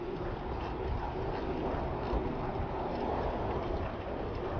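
Steady wind rush on the handlebar camera's microphone and tyre noise from a bicycle riding down a city street, with a faint steady hum and small rattles throughout.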